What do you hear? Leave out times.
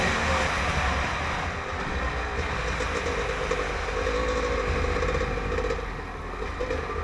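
Dirt bike engine running under way, its pitch swinging up and down several times as the throttle is opened and closed, with one sharp rev standing out over a constant low rumble.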